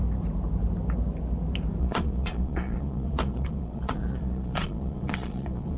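A scattering of small, sharp clicks and ticks from hands handling hackle feathers and a hook at a fly-tying vise, the loudest a little over one and a half seconds in, over a low steady hum.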